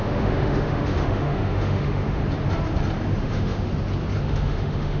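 Metal shopping cart rolling over a hard store floor: its wheels rumble steadily, with light clicks and rattles from the loaded wire basket.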